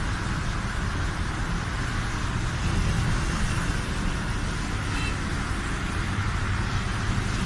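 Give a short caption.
Steady running noise of a moving road vehicle: an engine hum under even road and wind noise, heard from aboard the vehicle.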